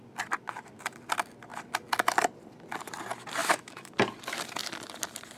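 Hands opening a cardboard trading-card pack and handling the plastic-wrapped card inside: a run of sharp crinkling and crackling of plastic and card stock, with one louder snap about four seconds in.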